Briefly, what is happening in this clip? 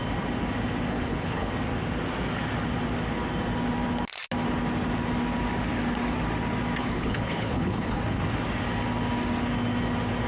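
Steady low engine drone with a hum from a ship under way, over a wash of wind and water noise.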